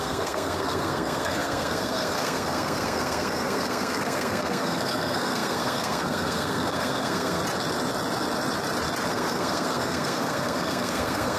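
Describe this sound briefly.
Tractor-driven pumpkin seed harvester running steadily. Its drum crushes the pumpkins fed into it, over the hum of the tractor engine.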